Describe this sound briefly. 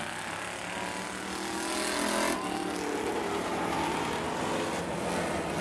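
Several demo-class race cars' engines running and revving around the track, their pitch rising and falling, with tyre noise from the pack.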